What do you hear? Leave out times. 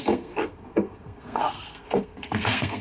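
Hands working wiring and plastic parts inside an opened washing machine: a string of small clicks, taps and rustles.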